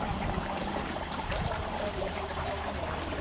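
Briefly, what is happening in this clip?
Water trickling steadily from the bamboo spouts of a shrine's purification fountain into its basin.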